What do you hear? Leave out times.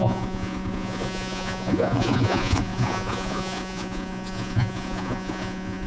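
Steady electrical mains hum, with a few light clicks and rustles as telephone wires are handled on a punch-down patch panel.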